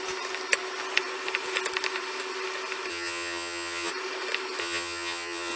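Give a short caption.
Strawberry jam boiling in a stainless steel pot, stirred with a wooden spoon: scattered pops and clicks from the bubbling and the spoon against the pot over a faint steady hum. This is the final minute of boiling after the lemon juice goes in.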